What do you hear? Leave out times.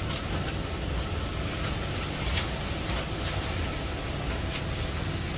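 A steady rumble of running machinery with a hiss over it and faint scattered clicks and scrapes.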